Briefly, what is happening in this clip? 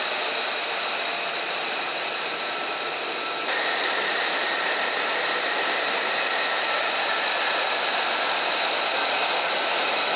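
F-35A Lightning II's Pratt & Whitney F135 turbofan running on the flight line: a steady jet whine with several high held tones over a rushing hiss.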